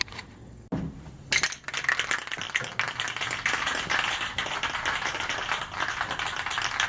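Paint being sprayed: a steady, spitting hiss that starts about one and a half seconds in, just after a knock.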